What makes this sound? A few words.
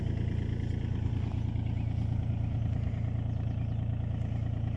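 excavator engine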